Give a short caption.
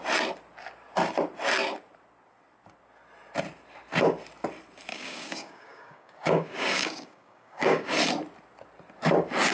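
Kitchen scissors snipping through a long purple eggplant, slicing it into rounds: one crisp cut after another.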